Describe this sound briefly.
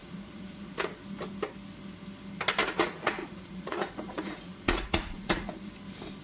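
Plastic clicks and knocks from a plastic vegetable slicer as its blade insert and lid are fitted onto its container.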